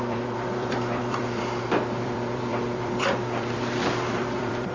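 A few small sharp clicks and ticks of a wire being worked free of a thermostat's terminal by hand, the loudest about two and three seconds in, over a steady low hum.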